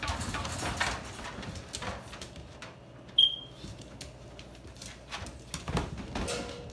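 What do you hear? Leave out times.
Puppies' claws clicking and scuffling on a tile floor as they move about.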